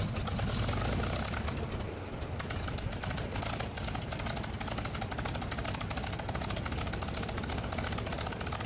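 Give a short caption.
P-51 Mustang's Packard Merlin V-12 engine starting up.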